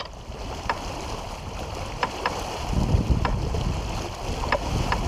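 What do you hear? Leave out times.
Sailboat under way: wind gusting on the microphone over the rush of water along the hull, with scattered light ticks.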